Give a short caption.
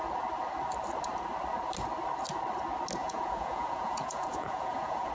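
Small, irregular clicks and ticks of a lock pick and tension wrench working the pins of a pin-tumbler lock cylinder during picking, over a faint steady hum.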